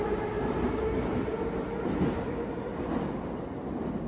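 81-718/719 metro train running, its wheels rumbling on the rails, with the whine of its thyristor-pulse traction control. The whine fades out about three seconds in and the whole sound grows fainter as the train moves away.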